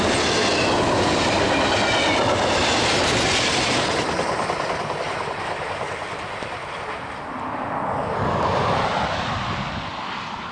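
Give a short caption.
Double-stack intermodal train's well cars rolling past at speed: a dense, steady rumble of steel wheels on rail with a rhythmic clickety-clack.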